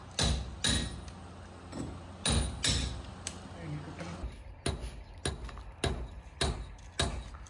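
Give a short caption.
Hammer driving a steel chisel into a brick-and-cement wall, about a dozen sharp metallic blows.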